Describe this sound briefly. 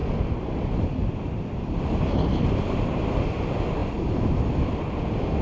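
Loud, steady wind rumbling over the microphone of a camera on a paraglider in flight, from the rush of air past the pilot's harness and risers.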